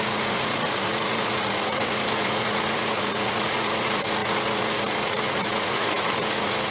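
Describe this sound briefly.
Power drill running steadily at constant speed under load.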